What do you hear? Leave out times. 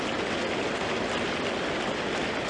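Steady applause from a large audience, many hands clapping at once.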